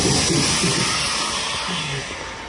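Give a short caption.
The air compressor of a red Meitetsu electric train standing at the platform runs with a rapid, even thumping that grows louder.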